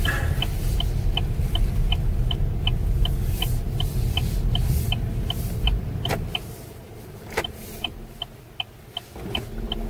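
Car turn-signal indicator ticking steadily, a bit under three clicks a second, over low engine and road rumble from inside the cabin. The rumble drops away about two-thirds of the way through, and there are a couple of sharper knocks.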